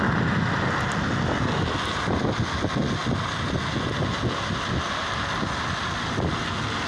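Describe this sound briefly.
Wind buffeting the microphone on a bicycle coasting at speed without pedalling on asphalt, a steady rushing noise, with road traffic passing alongside.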